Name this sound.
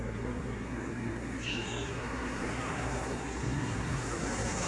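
cat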